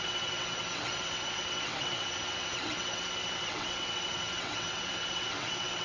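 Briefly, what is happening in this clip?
Creality Ender 3D printer running a print: a steady whir from its fans and motors.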